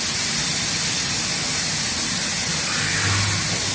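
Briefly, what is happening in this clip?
CNC cutting machine running with a steady, even hiss, like rushing air.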